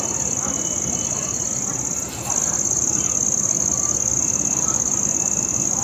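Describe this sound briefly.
Insects trilling steadily at a high pitch, with two brief dips in the trill.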